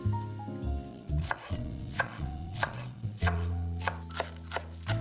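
Chef's knife chopping fresh parsley on a bamboo cutting board: a steady run of crisp strikes, about two to three a second.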